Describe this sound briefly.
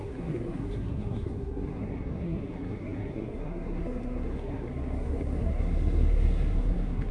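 Metal lathe running steadily, spinning a steel sliding-gate wheel on its shaft, a constant machine hum.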